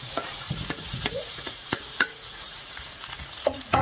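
Kimchi-pancake (kimchi jeon) batter sizzling in hot oil in a frying pan as it is poured in and spread with a metal spatula, with scattered scrapes and ticks of utensil on pan. A louder clatter comes about three and a half seconds in.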